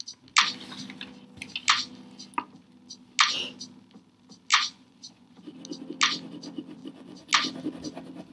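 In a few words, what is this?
pen on paper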